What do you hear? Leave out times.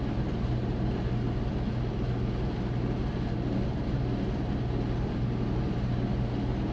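Half-horsepower electric motor running steadily inside a closed box, spinning an aluminium disc of magnets under copper bars to make heat, with a constant low hum over the rush of air from an inline duct fan. The sound does not change.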